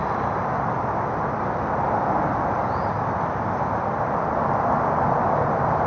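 Steady outdoor background rush with no distinct events, and one brief faint high chirp about two and a half seconds in.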